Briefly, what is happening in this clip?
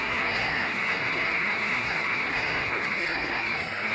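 New York City subway trains running past on the far track: a steady, loud rumble and hiss of steel wheels on rail, brightest in a high hissing band.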